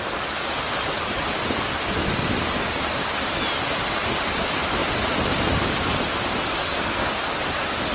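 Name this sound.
surf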